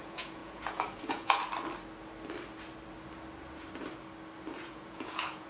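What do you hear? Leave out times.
Peanuts rattling and clicking against a metal can as it is handled and tipped up to the mouth.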